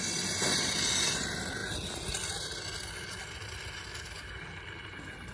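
Leftover fuel pressure hissing out of a loosened high-pressure fuel line fitting on a 2.7 EcoBoost's direct-injection fuel pump, into a rag wrapped around the fitting. The hiss fades steadily as the pressure bleeds off, with a light knock about half a second in.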